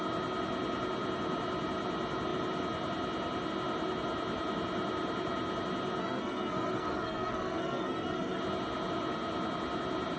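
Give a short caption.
Steady machine hum with several held whining tones from a PATHFAST immunoassay analyzer at work, drawing liquid up and down through its magnetic pipette tips.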